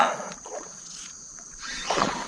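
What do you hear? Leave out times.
Water and boat noises while a hooked black bass is fought beside a small rowboat.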